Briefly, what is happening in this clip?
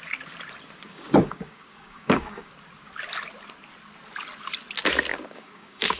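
Stones knocking against each other and splashing in shallow stream water as rocks are lifted and set in place: an irregular run of sharp clacks with sloshing water between them.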